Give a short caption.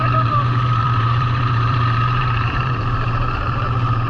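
A motorboat's engine running at a steady, unchanging pitch while under way, over the rush of water along the hull and wake.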